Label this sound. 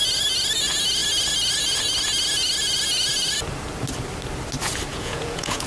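3D pen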